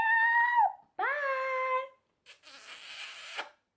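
A woman's voice sings out two long, high notes, the second lower than the first, then gives a breathy, hissing shout of about a second.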